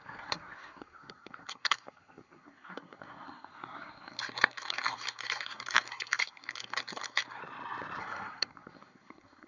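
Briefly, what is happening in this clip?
Choppy water splashing against the hull of an IOM radio-controlled model yacht, heard from a camera on board, with many sharp clicks throughout.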